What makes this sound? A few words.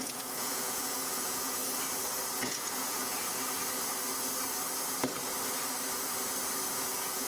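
disgorging machine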